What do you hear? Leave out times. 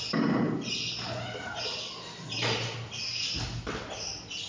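Budgerigars chirping: many short high calls following close on one another.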